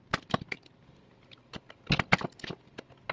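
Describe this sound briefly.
Irregular small clicks, taps and rattles of wire leads, a screwdriver and a plastic switch housing being handled while lamp-holder wires are fitted into the switch's screw terminals.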